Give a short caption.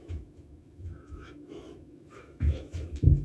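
Burpees on a rubber floor mat: a series of dull thuds as hands and feet land on it, with heavy breathing between them.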